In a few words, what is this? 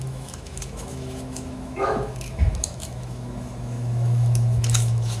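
paper sticker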